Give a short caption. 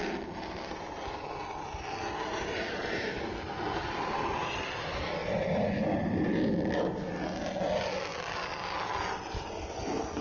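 A hand rubbing and scraping across a wall surface, picked up close by a shotgun microphone.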